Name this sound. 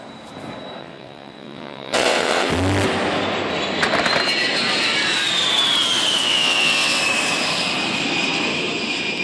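jet aircraft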